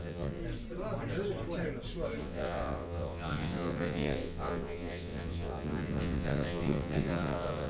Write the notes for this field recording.
coffee break at one of the most italian cafe bar in town... (Sony PCM D50, OKM2)